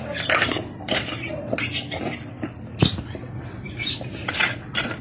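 A person chewing and smacking close to the microphone while eating, in a quick, irregular run of wet mouth clicks and smacks. There is a sharp knock about three seconds in.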